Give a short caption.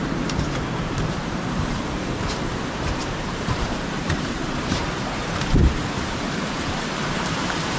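Running water from a stream.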